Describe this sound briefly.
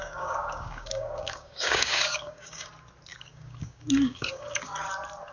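Spicy noodles being slurped and chewed, with repeated wet mouth sounds and small clicks.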